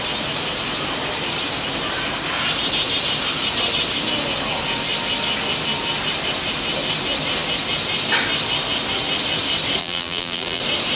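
Chorus of cicadas buzzing steadily, a high, finely pulsing drone. One faint click sounds about eight seconds in.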